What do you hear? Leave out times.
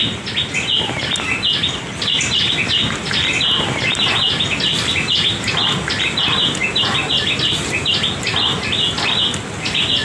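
Birds chirping in quick, repeated short calls.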